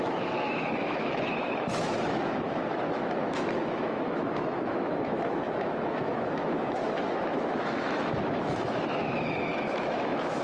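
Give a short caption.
New Year's Eve fireworks and firecrackers going off all across a city: a continuous din of many bangs and crackles blended together, with sharper nearer bangs standing out now and then.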